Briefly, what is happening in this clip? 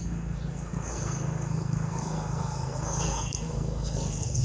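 Birds chirping on and off over a low steady hum, with a few sharp clicks.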